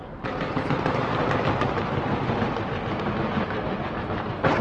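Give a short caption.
Fireworks going off in quick succession: a few sharp bangs.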